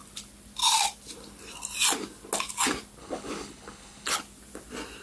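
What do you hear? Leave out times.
A person chewing crisp food up close.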